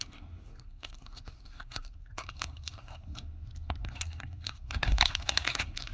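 Bubble wrap and plastic packaging crinkling and crackling as hands rummage through wrapped packets, in a quick run of small crackles that grows thickest and loudest about four and a half seconds in.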